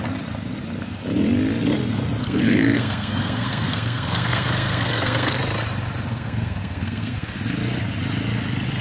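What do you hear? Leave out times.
Enduro motorcycle engines running and revving as the bikes ride through a shallow river.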